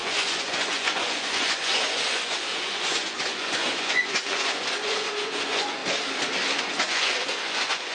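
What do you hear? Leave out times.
Long freight train of high-sided open bogie wagons rolling past close by: a steady rumble and rattle of wheels on rail, with a rapid run of clicks over the rail joints.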